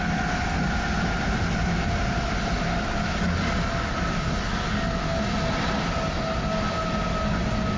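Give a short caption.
Traction inverter whine from a DB Class 101 electric locomotive's Adtranz/ABB MICAS-S GTO inverter, heard from the adjacent passenger coach over the train's steady running noise.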